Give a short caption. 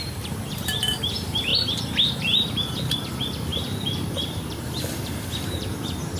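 Forest ambience.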